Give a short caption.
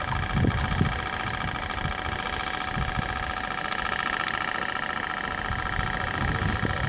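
Wind buffeting an outdoor microphone.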